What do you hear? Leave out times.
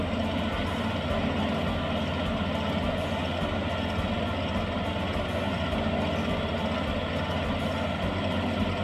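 Yanmar YH850 rice combine harvester's diesel engine and machinery running steadily, a constant, unbroken drone.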